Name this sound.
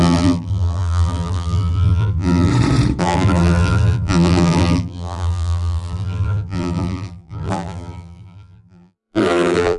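lion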